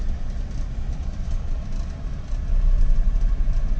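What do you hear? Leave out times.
Car moving slowly, heard from inside the cabin: a steady low rumble of engine and tyres, with a faint engine hum that shifts slightly in pitch.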